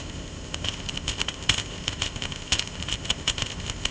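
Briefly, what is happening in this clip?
Bicycle riding over a rough, rutted dirt road, picked up by a bike-mounted action camera: a steady low rumble with frequent irregular rattling clicks as the bike jolts over bumps.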